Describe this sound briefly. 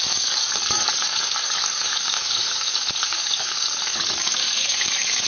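Hilsa fish heads frying in hot oil in a metal kadai, a steady loud sizzle, with now and then the scrape and tap of a metal spatula against the pan as the pieces are turned.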